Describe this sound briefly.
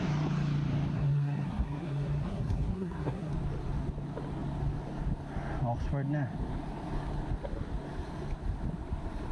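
Wind buffeting a handlebar-mounted action camera's microphone while riding a bicycle.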